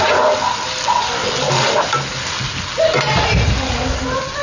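A metal slotted spoon stirring shredded chicken and barbecue sauce in a hot nonstick skillet, scraping the pan over a steady sizzle, with a few sharp clicks of the spoon against the pan.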